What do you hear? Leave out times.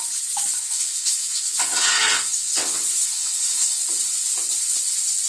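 Chopped shallots sizzling in hot oil in a nonstick frying pan, stirred with a wooden spatula.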